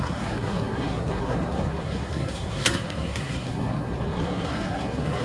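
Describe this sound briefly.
Water sloshing and swishing steadily as a hunter in waders wades through knee- to thigh-deep flooded timber.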